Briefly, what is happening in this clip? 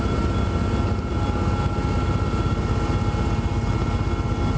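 Steady drone of an aircraft's engine and propeller in flight, heard from inside the cabin.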